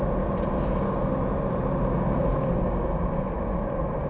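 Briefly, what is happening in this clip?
Steady road noise of a car being driven in traffic: an even hum of engine and tyres with a low rumble, and no sharp events standing out.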